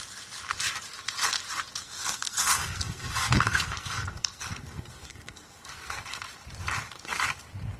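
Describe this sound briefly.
Plastic gold pan being shaken under water with a load of river gravel and sand.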